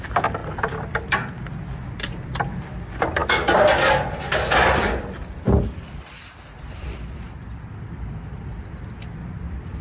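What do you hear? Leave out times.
Crickets chirring steadily throughout.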